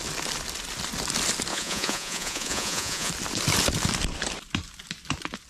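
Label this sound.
falling debris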